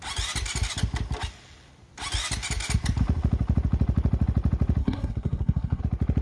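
2022 Honda CRF450RL's 450 cc single-cylinder four-stroke engine through an FMF exhaust, revved twice in short blips with a brief sag between them. From about two and a half seconds in it settles into a steady, evenly pulsing idle. The idle is set low, and the owner wants to raise it.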